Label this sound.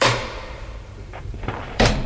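knocks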